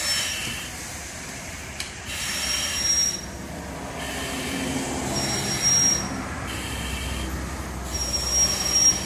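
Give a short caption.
Firefighter breathing through an SCBA face mask and demand regulator.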